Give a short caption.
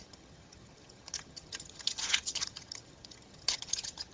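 A Magic.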